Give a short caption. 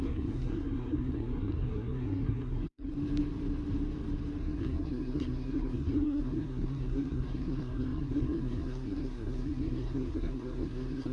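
Inside a moving passenger train: a steady low rumble of the wheels and running gear under a constant hum.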